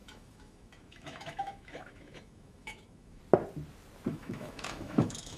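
Tin cups and dishes handled on a wooden table: scattered light clinks and knocks, the sharpest a little over halfway through.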